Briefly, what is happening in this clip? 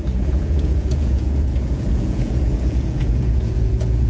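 VW T4 Transporter van driving, heard from inside the cab: a steady engine and road drone, with a few faint rattles from the van.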